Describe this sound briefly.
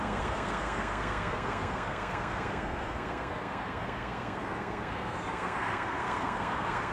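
Steady, loud outdoor airport noise: the roar of jet engines on the airfield mixed with traffic.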